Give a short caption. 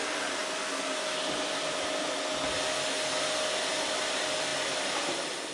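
Electrolux canister vacuum cleaner running steadily.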